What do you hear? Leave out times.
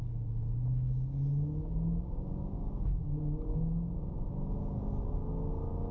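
A Chrysler 300 SRT's 6.4-litre Hemi V8 heard from inside the cabin under a steady rumble of road noise.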